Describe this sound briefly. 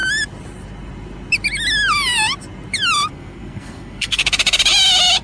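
Civet giving a series of five high-pitched calls, most of them sliding down in pitch.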